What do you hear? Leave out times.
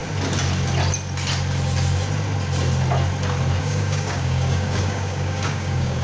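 Mini excavator's diesel engine running steadily while its bucket works at brick walls, with scattered knocks and clatter of falling bricks and rubble.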